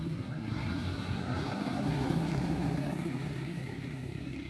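A motor vehicle passing on the road, its engine drone swelling to a peak about halfway through and then fading.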